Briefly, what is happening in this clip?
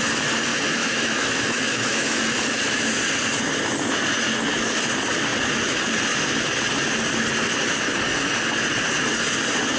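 Small portable propane camping stove burner running turned up, giving a steady, even hissing roar.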